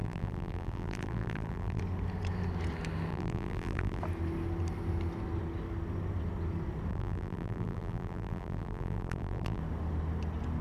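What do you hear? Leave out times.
A low, steady engine hum with a few faint clicks over it.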